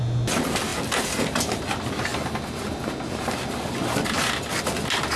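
Plastic wrapping rustling and crinkling as a large plastic-wrapped model vehicle is handled and lifted out of its styrofoam packaging tray, with scattered small clicks and knocks.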